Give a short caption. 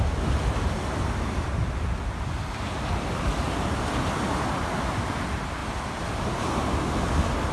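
Surf breaking and washing up a sandy beach, rising and falling in slow swells, with wind buffeting the microphone in a steady low rumble.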